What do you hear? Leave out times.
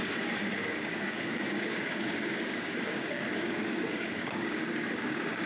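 Steady low rushing noise of a soda-can alcohol stove burning under a pot of simmering water.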